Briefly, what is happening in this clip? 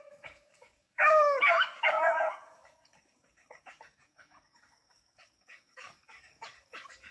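Beagle hounds baying on a rabbit's trail, giving tongue in three spells of quick, repeated barks separated by quiet gaps.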